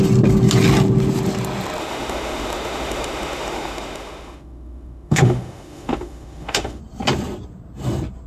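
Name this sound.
packaging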